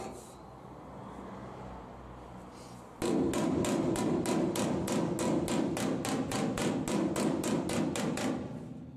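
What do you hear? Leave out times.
Rubbing strokes by hand across the bare steel of a welded-in wheel-arch repair panel.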